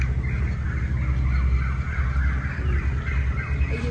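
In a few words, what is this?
bird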